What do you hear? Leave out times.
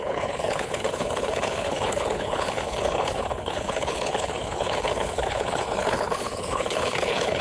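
Battery-powered RC rock crawler's motor and gears whirring as it tows a plastic toy dump truck, with the plastic wheels rattling and scraping over rough concrete in a steady, noisy clatter.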